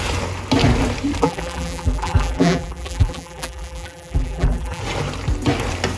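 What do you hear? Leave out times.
Silicone spatula stirring fried plantain chunks into thick gizzard stew in a pan: irregular scrapes and soft knocks against the pan.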